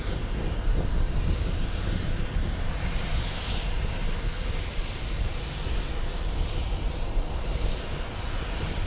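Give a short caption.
Distant, steady low rumble of Starship SN15's single Raptor methane-oxygen rocket engine firing high overhead while the vehicle holds its hover.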